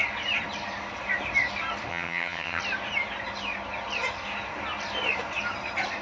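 A flock of half-grown village chickens calling all together: many short, high, falling peeps and chirps overlapping without a break.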